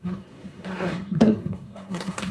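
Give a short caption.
Plastic shrink-wrap being picked at and torn off a cardboard trading-card hobby box: scattered crinkles, scratches and small clicks under the fingers, over a faint steady hum.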